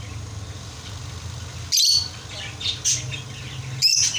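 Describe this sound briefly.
A pair of lutino peach-faced lovebirds chirping in short, shrill bursts.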